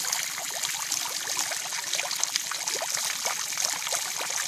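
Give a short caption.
Water falling in thin streams onto the surface of a garden pond, splashing steadily with a dense hiss of droplets.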